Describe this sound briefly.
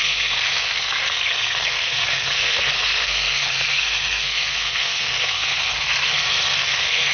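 Chicken drumsticks frying in hot fat in a stainless-steel pan.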